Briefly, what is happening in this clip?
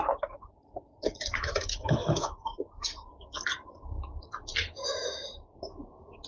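Close-up eating sounds: chewing and lip smacks in many short, irregular clicks.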